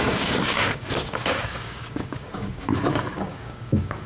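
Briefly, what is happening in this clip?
Handling of a vinyl LP in its cardboard jacket, shrink wrap and paper inner sleeve as the record is pulled out.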